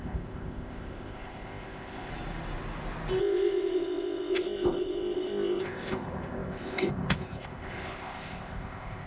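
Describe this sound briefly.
Tram running along its track: steady rumble of wheels on rails with a few sharp clicks.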